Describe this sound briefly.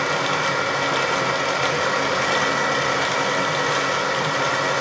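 Wood lathe running with a steady hum as a small wooden spindle turns.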